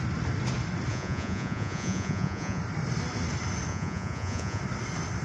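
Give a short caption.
Steady rumble of an InterCity passenger train's wheels running on the track, heard from inside the coach.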